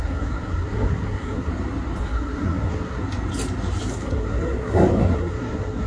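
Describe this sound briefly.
Steady low rumble of a moving sleeper train heard inside the carriage.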